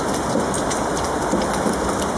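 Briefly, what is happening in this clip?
Red squirrel gnawing a hazelnut shell with its teeth.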